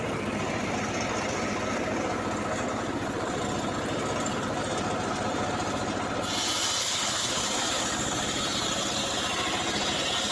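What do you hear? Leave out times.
Homemade engine-driven circular sawmill ripping a log lengthwise, the large blade cutting through the wood over the steady drone of the engine.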